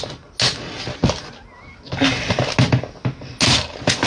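A clear plastic bead storage box being handled, giving a series of sharp plastic clacks at irregular intervals of about half a second to a second, with quieter rustling between.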